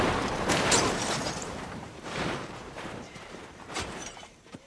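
A car crashing and overturning: a rush of noise with a run of heavy thuds and smashing that grow fainter and die away.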